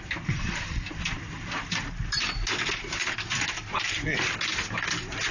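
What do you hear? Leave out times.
Steady low rumble of the boat's engine, with repeated sharp knocks and clattering on deck throughout.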